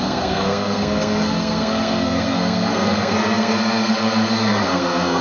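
Several speedway bikes' 500 cc single-cylinder methanol engines running hard and revving, fitted with new silencers; the engine notes shift, falling and then rising again about three and a half to four and a half seconds in.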